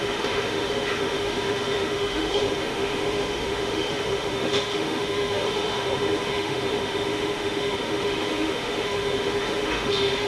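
Steady background hum with an even noise bed and a few faint clicks.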